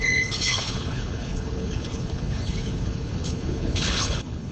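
Metal squealing from a two-tier bicycle parking rack's upper tray as it is pulled out and tilted down with a bicycle on it, a few high tones together in the first second. A short clatter about four seconds in as the bicycle comes off the rack, over a steady low rumble.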